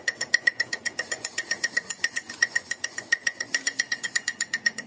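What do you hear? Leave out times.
Electric arc welding on a broken splined truck driveshaft.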